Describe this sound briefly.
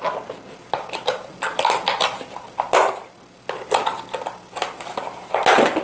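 Cardboard packaging insert being handled and its tape cut with scissors: a series of irregular scrapes and knocks.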